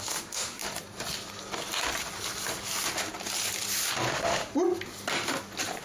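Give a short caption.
Plastic shrink wrap on a cardboard prerelease box being slit with a knife and peeled off, crinkling and crackling in many short irregular bursts, along with the cardboard box being handled.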